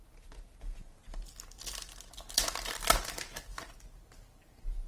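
Trading cards being handled and shuffled in the hands: a stretch of crinkling and rustling in the middle, loudest a little past the halfway point, with light clicks of cards around it.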